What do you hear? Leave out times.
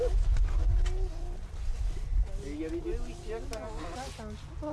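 Indistinct voices of people talking, over a steady low rumble.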